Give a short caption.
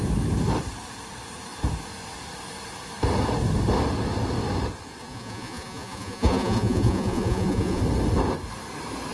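Jet funny car's jet engine running in place with a steady high whine, its afterburner lit again and again.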